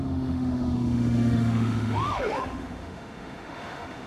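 Police car siren giving a short whoop of quick rising and falling sweeps a little over two seconds in, over a steady low hum that fades out soon after.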